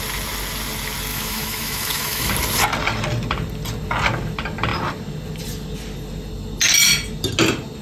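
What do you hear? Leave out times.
Food sizzling as it fries in a pan while being stirred, with occasional sharp clinks of cookware.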